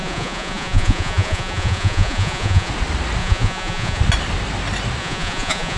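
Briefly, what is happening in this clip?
Wind buffeting the microphone, heard as a steady low rumble.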